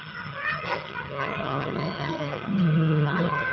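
Several men's voices talking and calling out over each other, lively and overlapping, with one voice holding a long low call about two and a half seconds in.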